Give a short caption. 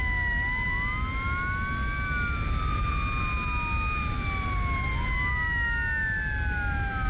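Fire truck sirens on a truck running to an alarm, over the low rumble of the diesel engine and the road.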